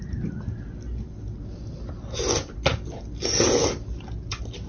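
A person slurping curry-coated pasta noodles off a fork. There are two loud slurps, about two and a half and three and a half seconds in, with quieter chewing and small clicks around them.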